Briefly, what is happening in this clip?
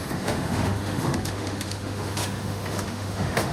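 Nebiolo printing machine running: a steady mechanical hum with frequent clicks and knocks from its moving parts.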